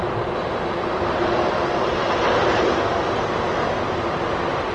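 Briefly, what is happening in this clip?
Embraer E190-E2's Pratt & Whitney PW1900G geared turbofan engines as the jet passes low and touches down to land.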